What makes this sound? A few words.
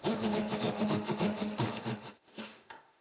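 drywall saw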